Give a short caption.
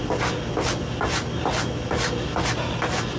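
Feet landing on the floor while marching on the spot.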